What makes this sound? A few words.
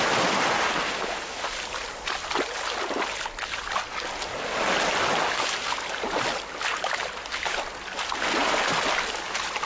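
ocean waves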